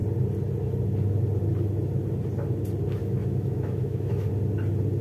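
A steady low rumble, with a few faint soft taps as hands knead soft potato dough on a plastic cutting board.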